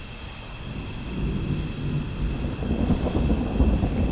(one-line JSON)
{"title": "Upper Deerfield Township, NJ, USA - approaching thunderstorm", "date": "2016-07-25 21:30:00", "description": "Approaching thunderstorm (good headphones or speakers needed to achieve base reproduction) with insects chanting and distant green frog gulping. Nearby road traffic. Lakeside recording.", "latitude": "39.45", "longitude": "-75.24", "altitude": "1", "timezone": "America/New_York"}